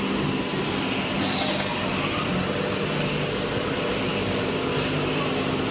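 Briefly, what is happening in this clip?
Steady drone of machinery on an EPS foam wall-panel production line, with a few steady low hum tones underneath.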